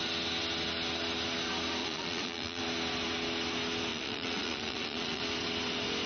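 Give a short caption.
Vertical milling machine cutting metal with an indexable-insert milling cutter.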